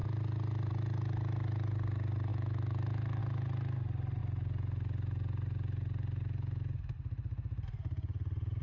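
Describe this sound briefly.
2020 CFMOTO CForce 450L ATV's single-cylinder engine running steadily, with a few small shifts in pitch.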